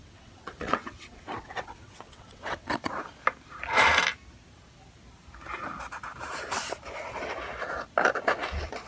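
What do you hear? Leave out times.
Fingernails tapping, scratching and rubbing on a gift box and small items, in irregular clicks and scrapes.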